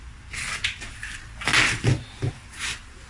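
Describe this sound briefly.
Hands handling curtain fabric and eyelet tape on a tabletop: soft rustling with a few light knocks and thumps.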